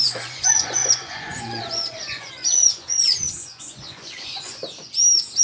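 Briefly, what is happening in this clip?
Cucak jenggot (bulbul) chick making high, repeated begging chirps in quick runs while it is hand-fed in its cage.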